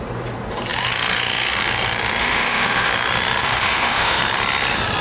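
Electric animal clippers switched on about half a second in, then running with a steady buzz while shaving the belly fur of a cat.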